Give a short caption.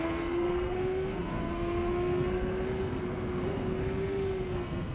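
Motorcycle engine heard from on board at speed on a racetrack.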